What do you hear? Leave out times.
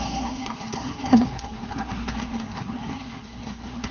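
Ramen broth boiling in a glass saucepan, a steady bubbling with many small pops.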